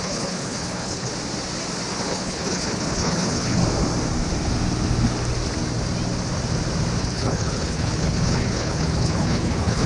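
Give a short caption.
Shallow surf washing and breaking, with wind buffeting the microphone.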